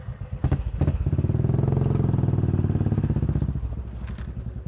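A motorcycle engine pulsing at a low idle, revved up hard about a second in and held loud for about three seconds, then easing back to a low, steady pulsing.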